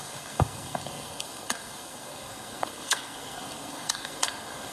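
A few short, sharp clicks at uneven intervals, about six in all, two pairs of them close together; the first comes with a dull thump, about half a second in.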